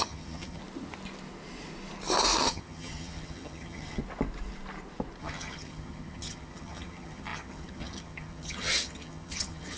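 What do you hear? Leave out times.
A person eating dumpling soup and buckwheat noodles close to the microphone.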